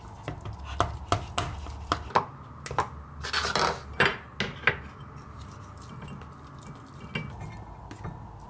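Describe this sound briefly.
A spoon and a tuna can clinking and scraping against a glass dish as canned tuna is scooped in.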